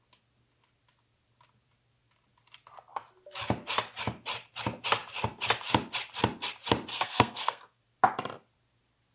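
White mushrooms being cut on a hand-operated vegetable slicer: a quick run of sharp slicing strokes, about three or four a second for some four seconds, then one more short stroke. Light handling ticks come before the run.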